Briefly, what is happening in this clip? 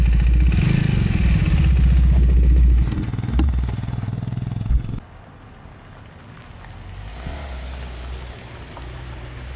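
Triumph 400 single-cylinder motorcycle engine running under way, its pitch rising and falling as the rider works the throttle and gears.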